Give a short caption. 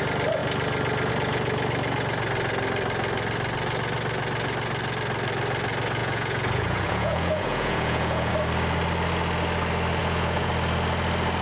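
Yanmar FX175 compact tractor's diesel engine running steadily under load while it drives a rotary tiller.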